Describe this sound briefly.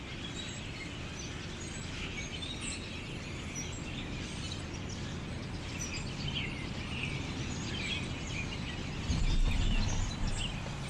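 Small birds chirping and calling repeatedly over a steady outdoor hiss.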